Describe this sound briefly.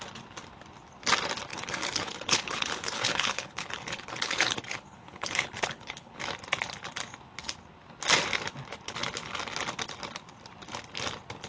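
A foil Takis chip bag crinkling as it is handled and pulled open.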